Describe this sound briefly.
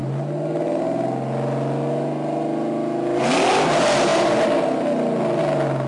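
Ford Mustang GT's 4.6-litre V8 revved with the car standing still, through an exhaust with its catalytic converters cut out and 3½-inch tips.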